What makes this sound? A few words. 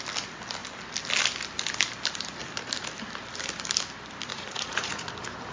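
snack wrapper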